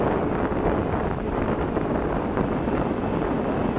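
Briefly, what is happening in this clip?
Steady wind rush buffeting the microphone of a camera on a moving Yamaha Tricity scooter.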